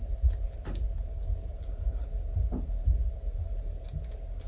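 Hands handling a small soft keychain and its little chain: scattered light clicks and ticks with several soft bumps.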